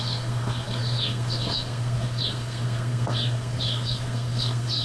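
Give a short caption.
Dry-erase marker squeaking in short strokes on a whiteboard while letters are written, with a few faint taps of the tip on the board. A steady low hum runs underneath.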